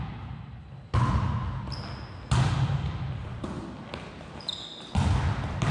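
A volleyball being hit during a rally: three sharp hits with a fainter one between, each echoing in a large gym, with sneakers squeaking on the hardwood floor.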